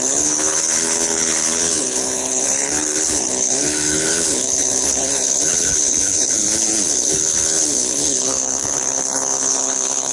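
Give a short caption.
Pneumatic carving hammer driving a steel chisel into marble: a continuous rapid buzz whose pitch keeps rising and falling, over a steady high hiss.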